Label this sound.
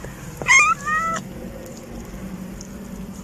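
cat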